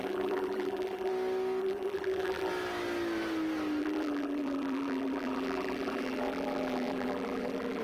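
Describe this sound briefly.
Porsche 910 racing engine heard from inside the open cockpit as the car slows.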